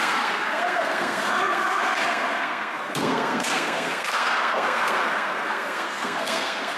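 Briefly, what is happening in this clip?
Ice hockey game in a rink: a continuous din of skates, sticks and distant voices of players and spectators, broken several times by sharp thuds and slams of pucks and players hitting the boards and glass.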